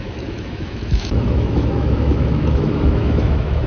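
A faint plastic-bag rustle, then about a second in the sound changes abruptly to a steady low outdoor rumble.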